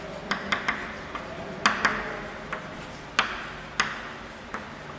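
Chalk writing on a chalkboard: about ten sharp, irregular taps as the chalk strikes the board, each followed by a short faint scrape.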